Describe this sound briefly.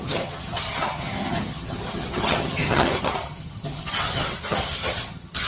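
Long cardboard box being opened by hand: the lid scraping and sliding off, the cardboard flexing and the packing inside rustling, in a string of short scrapes and knocks.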